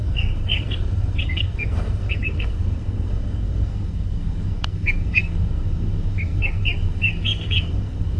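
Ducklings peeping: short, high chirps in quick runs of two to four, with a pause of about two seconds midway, over a steady low hum. A single click about four and a half seconds in.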